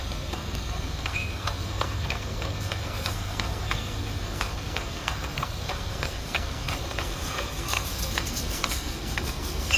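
Supermarket ambience: a steady low hum under a string of light, irregular clicks and ticks, several a second, with a couple of short high tones about one and a half seconds in and near the end.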